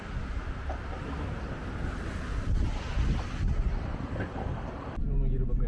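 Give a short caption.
Street ambience with wind buffeting the microphone and traffic noise.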